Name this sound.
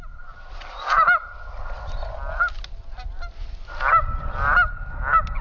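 goose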